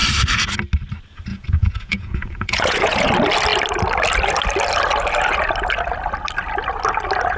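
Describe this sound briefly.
Seawater rushing and gurgling over a GoPro camera housing as it is dipped into the sea beside the boat, with knocks and scrapes of the camera being handled in between.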